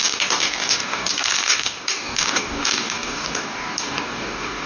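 Thin clear plastic bag crinkling as it is handled, in irregular clusters of sharp crackles that die down about four seconds in.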